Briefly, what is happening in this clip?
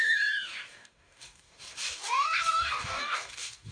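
Children shrieking and squealing in play.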